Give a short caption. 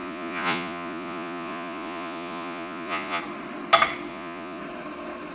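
Stainless-steel grill grate and its detachable handle on a Klarstein Steakreaktor infrared grill clanking and clattering as the tray is slid into its rack and the handle set down. There are about eight sharp metal knocks.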